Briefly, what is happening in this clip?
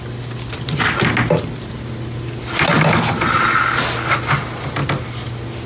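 Handling noises from an arm reaching into a glass terrarium: a few light clicks.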